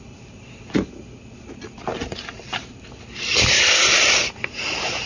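A single short knock about half a second in, a few faint taps, then a rustle of jacket fabric lasting about a second, followed by a softer rustle.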